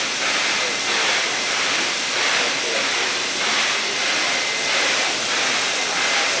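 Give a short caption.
Steam locomotive 3642, a NSW C36 class 4-6-0, working slowly.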